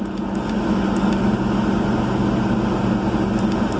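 Steady mechanical hum and rushing noise inside a vehicle cabin, with a lower hum tone that comes in about one and a half seconds in and drops out near the end.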